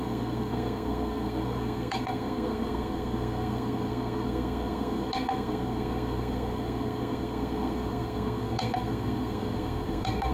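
The push-button on a Land Rover Defender 90 speedometer clicking four times, each a quick double click of press and release, as it switches the LCD between odometer and trip readings. A steady low hum runs underneath.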